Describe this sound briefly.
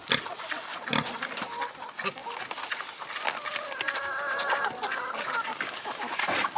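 Pigs grunting as they eat corn in and beside a wire crate.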